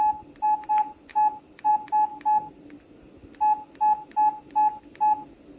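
Samsung SCH-U320 flip phone's keypad beeping as its keys are pressed: about a dozen short beeps, all at the same pitch, two or three a second, with a pause of about a second near the middle.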